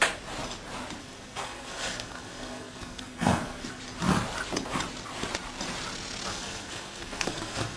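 A fabric pet bed with a cat in it dragged in jerks across a rug and floor by a small dog, scraping and rustling with irregular knocks, the loudest near the start and around the middle.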